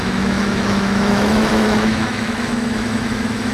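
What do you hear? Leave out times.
Motors and propellers of a DJI F450 quadcopter in flight, heard from a camera mounted on its frame: a steady buzzing hum over a wash of air noise.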